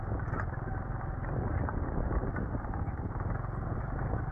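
Motorcycle running at low speed over a rough, potholed dirt-and-gravel track: a steady low engine note under a dense, continuous rattle of small knocks and jolts from the bike bouncing on the bumps.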